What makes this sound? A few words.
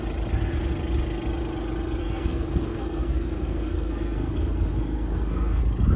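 background rumble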